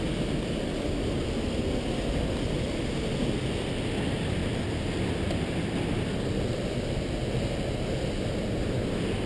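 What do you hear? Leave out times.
Waterfall rushing.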